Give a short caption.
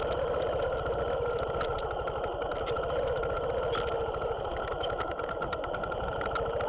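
Herald Classic motorcycle engine running at steady low revs down a steep rocky descent, with scattered clicks and rattles over the stones.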